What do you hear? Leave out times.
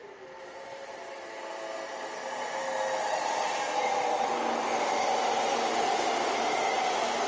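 Taiwan High Speed Rail 700T electric bullet train pulling into the station and slowing along the platform.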